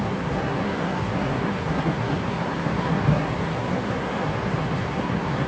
Irrigation waterway, The sound of water